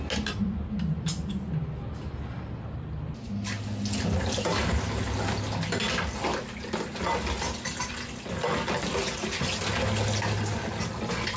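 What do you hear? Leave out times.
A few light clicks of a fork on a plate.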